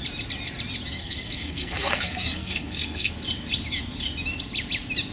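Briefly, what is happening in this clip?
Small birds singing.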